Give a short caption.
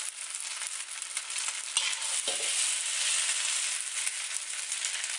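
Flat rice noodles sizzling in oil in a hot wok, with a steady hiss and the metal spatula clicking and scraping against the wok as the noodles are scooped out.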